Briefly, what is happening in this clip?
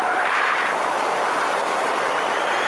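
A Mercedes 190E driven hard through an autocross course, heard from a camera mounted on the outside of the car: a loud, steady rush of wind and road noise.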